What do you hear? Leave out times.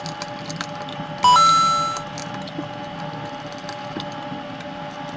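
Self-adhesive film being handled and cut with a utility knife on a cabinet door panel: scratchy rustling and scattered small clicks over a steady hum.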